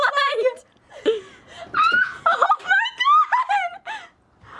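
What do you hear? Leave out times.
Young women shrieking and laughing in high-pitched squeals and giggles, set off by one of them walking barefoot in the snow.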